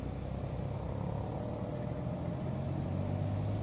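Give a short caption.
A low, steady engine hum, several tones together whose pitch drifts slowly up and down.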